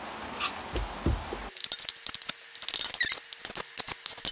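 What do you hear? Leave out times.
A utensil scraping and clinking against a stainless steel mixing bowl and metal loaf pan as thick batter is scraped out.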